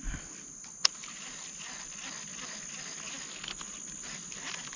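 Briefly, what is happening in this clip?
Insects droning steadily at one high pitch.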